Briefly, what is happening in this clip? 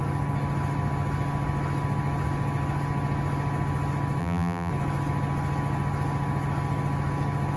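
Electrolux Turbo Acqua Jet direct-drive top-loading washing machine spinning at full speed in its spin cycle: a steady hum with a constant whine over it.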